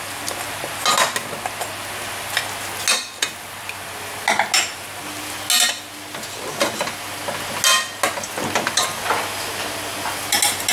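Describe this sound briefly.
A metal spoon clinking and scraping against an aluminium pot and a clay tagine dish as pieces of boiled lamb are lifted from one to the other.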